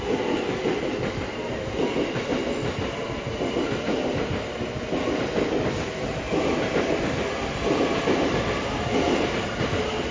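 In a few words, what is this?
freight train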